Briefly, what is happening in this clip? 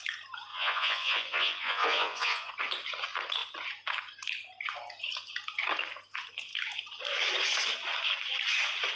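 Fingers squishing and pulling apart soft, wet chunks of clay coated in a creamy paste.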